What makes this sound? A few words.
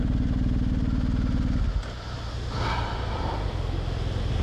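motorcycle engine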